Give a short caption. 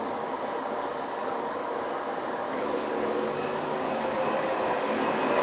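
A single sharp click.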